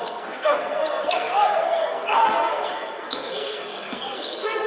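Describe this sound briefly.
Basketball game sound in a sports hall: a ball dribbling on the hardwood court in short sharp bounces, with voices over it.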